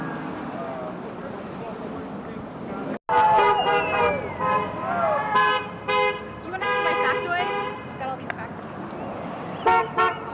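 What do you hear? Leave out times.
Street traffic noise.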